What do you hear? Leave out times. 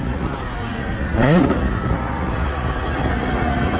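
KTM 150 SX two-stroke single-cylinder engine being ridden hard on a motocross track, its pitch climbing sharply and dropping back again and again as the throttle is opened and closed.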